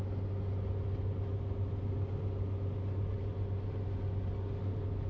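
Steady road rumble and engine hum inside a car's cabin while driving at highway speed, a constant low drone that does not change.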